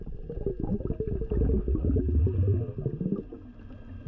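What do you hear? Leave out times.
Underwater audio of gurgling water and bubbles against a camera housing.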